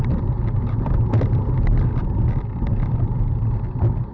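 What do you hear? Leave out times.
Wind rushing over the camera microphone and the rattle and knocks of a mountain bike running fast down a rough, rocky singletrail.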